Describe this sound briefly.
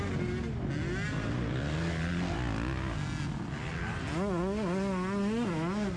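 Several dirt bike engines revving hard and easing off as riders work through deep mud, the pitches of the overlapping engines rising and falling constantly.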